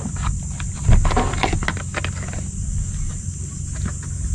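A small cardboard box of braided fishing line being handled and torn open by hand: scattered clicks, crinkles and rustles of cardboard and packaging, busiest in the first couple of seconds and sparser after.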